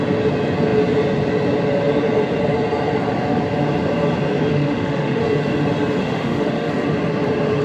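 Double-stack intermodal freight train rolling past: steady rolling noise of the cars with a thin, steady whine on top.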